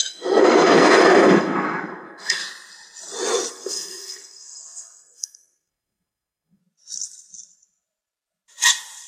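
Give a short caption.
Handling sounds: a few sharp clinks and clatters like dishes being set down and knocked.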